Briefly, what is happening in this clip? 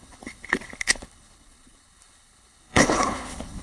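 Four pistol shots from a 9mm Glock 19, each with a short echo.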